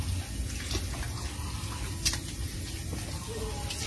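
Hands scrubbing and lathering a wet dog's coat: a soft, steady wet crackle, with a sharp click about halfway through.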